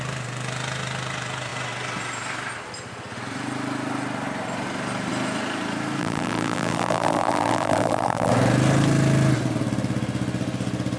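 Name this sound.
dog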